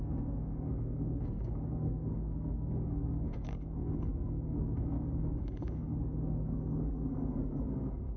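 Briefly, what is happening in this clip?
A car's engine running steadily under tyre and road rumble.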